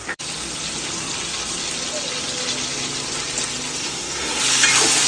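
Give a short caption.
Meat and tomatoes sizzling as they fry in an aluminium pot over a wood fire, with a metal skimmer clinking and scraping against the pot as the food is stirred.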